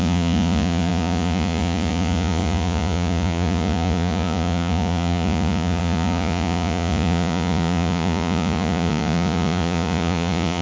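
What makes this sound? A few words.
truck engine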